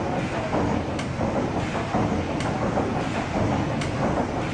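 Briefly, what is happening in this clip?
The 1946 Rankin & Blackmore triple-expansion steam engine of the paddle steamer Waverley, running steadily: a loud, continuous mechanical din from its moving cranks and rods, with a rhythmic beat.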